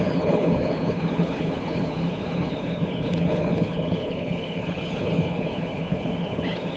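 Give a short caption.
Automatic scooter riding along a city road at steady speed: a constant engine hum under steady rushing noise.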